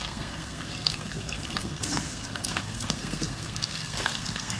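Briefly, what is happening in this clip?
Close-miked mukbang eating sounds: wet sticky clicks, smacks and slurps as cooked octopus tentacles are pulled apart, sucked and chewed, over a steady crackly hiss.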